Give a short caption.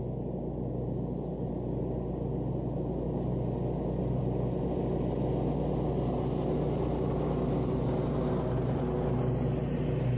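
Ride-on lawn mower engine running steadily while mowing.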